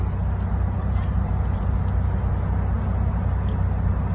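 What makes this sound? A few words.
car engine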